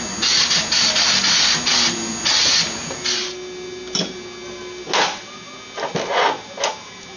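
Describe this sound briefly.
Aerosol spray can fired at a rusty truck rear wheel hub in a string of short blasts.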